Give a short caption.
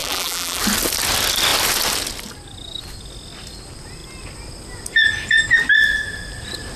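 Insects trill steadily as a high, thin, constant drone.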